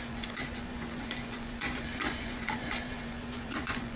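Sharp, scattered clicks and taps as the junction box cover of an electric lathe motor is handled and seated onto the box, about half a dozen, with the strongest near the middle. A faint steady hum runs underneath.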